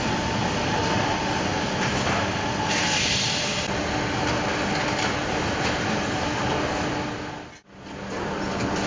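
Shoe factory workshop noise: a steady machinery hum with faint steady tones. A hiss stands out for about a second near the middle, and the sound cuts out briefly about seven and a half seconds in.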